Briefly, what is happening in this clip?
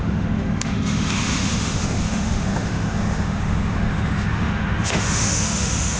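A Funke Höllenfeuer ground firework burning with a steady hiss.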